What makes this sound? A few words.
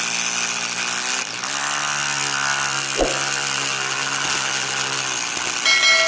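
disc saw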